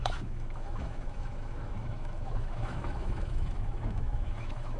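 Low, fluctuating rumble of wind and water around a small boat drifting at sea, with one sharp click about a third of a second in.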